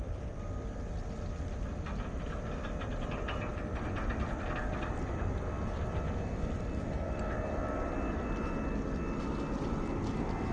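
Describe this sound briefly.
Boeing 767-300ER's twin jet engines at takeoff thrust.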